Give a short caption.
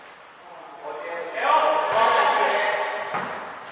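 Basketball bouncing on a hardwood gym floor, a few sharp knocks that ring in the large hall.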